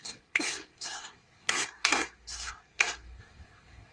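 A metal spoon stirs and scrapes a thick cashew masala paste around a nonstick frying pan. It makes about eight quick scraping strokes in the first three seconds, then stops near the end.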